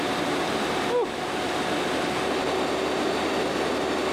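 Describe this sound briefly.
BMW 2002 heater box blower fan motor running at full speed off a car battery: a steady rush of air with a faint hum, showing the rebuilt blower motor works.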